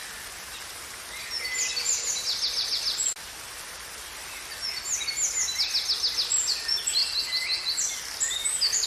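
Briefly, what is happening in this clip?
Steady rush of a waterfall.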